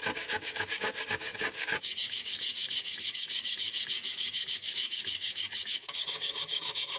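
Large crosscut saw cutting through a log, its teeth rasping through the wood in a fast, even rhythm of strokes. The sound changes abruptly about two seconds in and again near six seconds.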